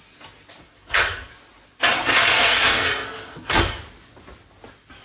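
Kitchen handling clatter: a sharp knock about a second in, a longer scraping rustle that fades over about a second and a half, then another sharp knock.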